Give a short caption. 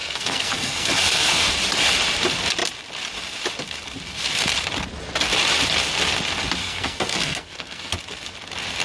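Heavy rain and hailstones hitting a car's roof and windshield, heard from inside the car: a dense rush of rain with many sharp knocks of hail. It grows louder and eases off in waves.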